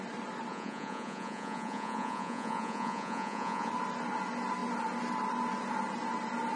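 Automatic circumferential arc welding of a small tank seam: a steady arc hiss with a constant hum and no crackle, getting a little louder about halfway through.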